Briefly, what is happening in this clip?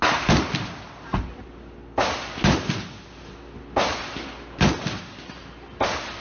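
Gunshots from shooters on an outdoor range's firing line.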